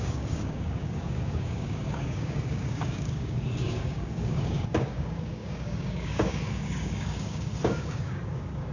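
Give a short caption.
Compressed-air paint spray gun hissing steadily as paint is sprayed onto a steel tank, over a steady low rumble.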